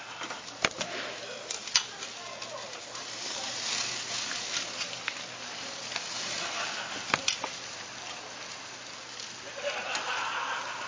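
Green leaf bok choy and vegetables sizzling over the open fire of a Big Green Egg kamado grill. Metal tongs click and scrape a few times as the greens are turned.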